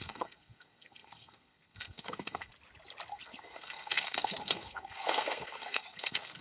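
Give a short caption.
Wet fishing handline being hauled in hand over hand, with water trickling and dripping off the line, while a fish is brought up from about 80 to 90 m. The sound comes in irregular bursts.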